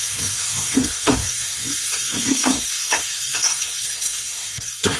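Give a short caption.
Oiled methi thepla sizzling on a hot tava, a steady hiss that fades a little.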